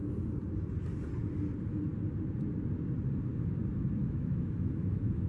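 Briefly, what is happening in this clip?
Muffled low rumble of airport jet traffic heard through terminal glass, with a few faint clicks.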